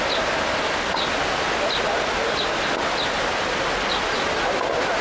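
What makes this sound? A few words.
chirping animal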